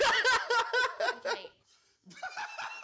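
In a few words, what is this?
laughter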